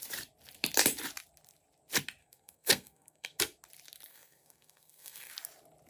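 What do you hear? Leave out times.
Glossy slime squeezed, poked and stretched by hand, giving irregular sticky pops and clicks.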